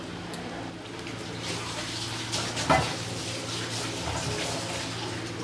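Urad dal masala vadas deep-frying in hot oil in a kadai: a steady bubbling sizzle over a low steady hum, with one brief sharp, louder sound about three seconds in.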